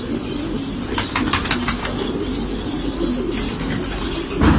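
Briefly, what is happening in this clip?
A flock of domestic pigeons cooing, with wing flutters among them.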